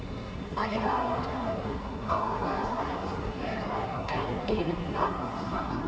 Waiting for a train back to Frankfurt Oder.